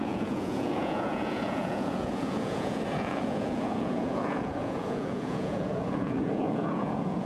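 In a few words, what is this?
aircraft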